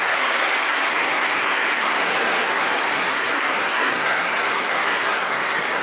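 A crowd of people applauding: dense, steady clapping from many hands.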